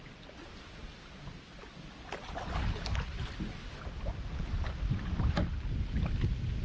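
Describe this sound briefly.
Double-bladed canoe paddle dipping and splashing in calm river water.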